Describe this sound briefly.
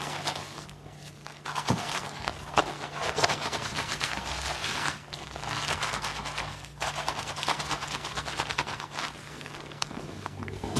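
Fingers scrubbing a thickly lathered scalp.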